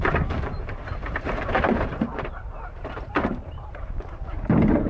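Gizzard shad and water tipped from a plastic bucket into a plastic cooler: a handful of splashes and thumps, the loudest about two seconds in.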